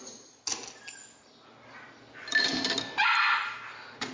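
Dogs yipping in short bursts a few times, while dry kibble rattles as it is poured from a plastic cup onto a plate.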